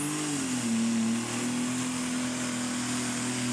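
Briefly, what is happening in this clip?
Modified diesel pulling tractor running flat out under load while dragging the weight-transfer sled.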